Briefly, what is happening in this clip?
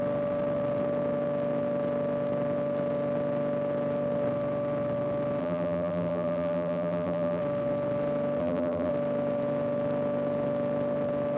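Light aircraft in a cruise climb: a steady engine and propeller drone with a constant high hum over it, as picked up through the headset intercom.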